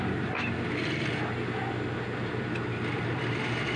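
Industrial single-needle sewing machine running steadily, stitching fabric, with a continuous motor hum. There is one brief click about half a second in.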